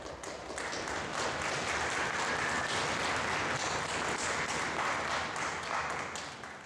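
Audience applauding in a hall: the clapping builds about half a second in, holds steady, and fades away near the end.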